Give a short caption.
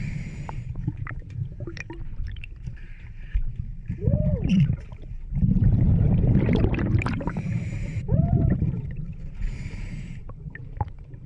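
A scuba diver breathing through a regulator underwater.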